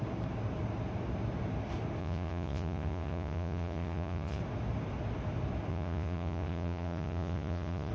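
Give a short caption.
Steady cabin noise of an Embraer 175 airliner in flight: the drone of its GE CF34 turbofans and the rush of air past the fuselage, heard from a window seat beside the engine, with a steady hum running through it.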